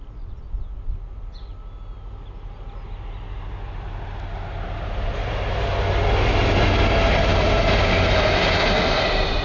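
Pair of Class 66 diesel locomotives running light, coupled together, approaching and passing close by. Their EMD two-stroke V12 engines and wheels on the rails grow steadily louder to a peak about seven and a half seconds in, then fade.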